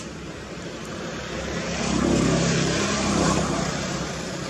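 An engine drones with a low, steady hum. It grows louder to a peak about halfway through, then eases off, as an engine does when it passes by.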